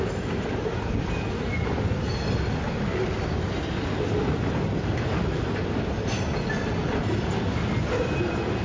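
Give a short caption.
Freight train of loaded steel-coil cars rolling past: a steady rumble of wheels on rail with occasional clicks.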